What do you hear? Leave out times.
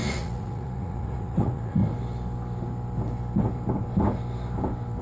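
Irregular soft thumps and taps of gloved hands pressing and folding dough on a tabletop.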